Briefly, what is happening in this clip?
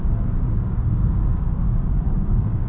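In-cabin sound of a 2023 Citroën C5 Aircross cruising at motorway speed: steady tyre and road rumble with the hum of its 1.2-litre three-cylinder petrol engine.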